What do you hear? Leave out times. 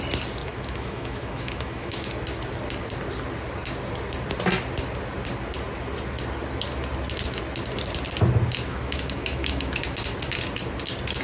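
Mustard seeds popping and spluttering in hot oil in a small aluminium tempering pan, over a steady sizzle.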